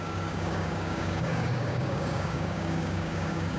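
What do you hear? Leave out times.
Diesel engines of heavy construction machinery running steadily, with a steady low hum.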